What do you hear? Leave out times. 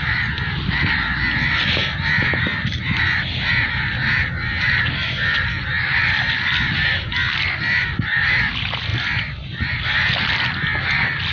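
A large flock of birds calling continuously, a dense chatter of many overlapping calls, with frequent low thuds underneath.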